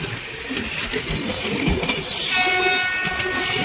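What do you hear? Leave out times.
Train horn sounding over the running noise and wheel clatter of a moving passenger train.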